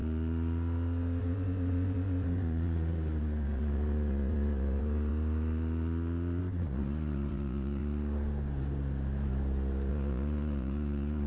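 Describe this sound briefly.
BMW GS Adventure LC's liquid-cooled boxer twin engine pulling uphill, its pitch rising and sagging as the throttle is rolled on and off.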